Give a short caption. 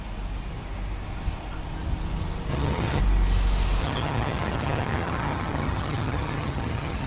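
Road traffic on a town street: motor vehicles driving past.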